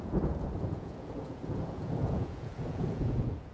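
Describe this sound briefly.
Thunderstorm: the steady hiss of heavy rain.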